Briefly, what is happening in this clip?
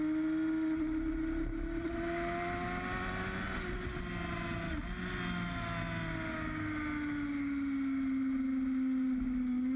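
Sportbike engine at high revs on track, heard from the bike itself, its pitch rising and falling with the throttle through the corners.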